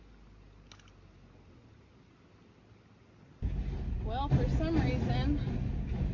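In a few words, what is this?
ambience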